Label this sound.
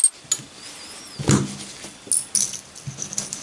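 hammer on anvil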